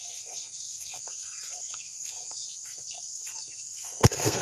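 Steady high-pitched drone of insects with a few faint bird chirps. About four seconds in, a loud, brief rustling thump.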